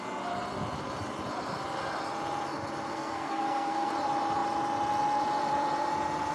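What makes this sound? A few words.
electric dirt bike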